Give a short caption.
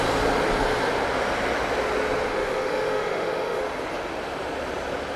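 City traffic noise.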